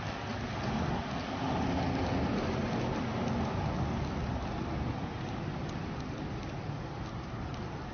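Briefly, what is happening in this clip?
City road traffic: a steady rush of cars and tyre noise.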